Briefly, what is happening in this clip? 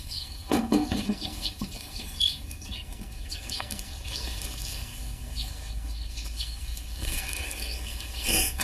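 A motor cultivator's small petrol engine being pull-started.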